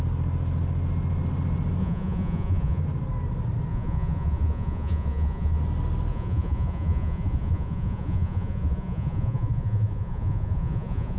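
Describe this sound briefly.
Peterbilt semi truck cruising at highway speed: a steady low diesel engine and road drone.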